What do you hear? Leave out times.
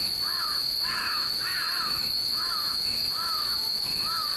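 Steady, unbroken high drone of cicadas.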